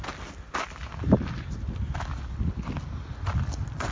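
Footsteps on loose gravel, an irregular series of crunches.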